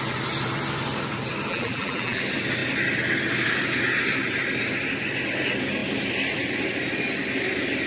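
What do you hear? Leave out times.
Freight train passing.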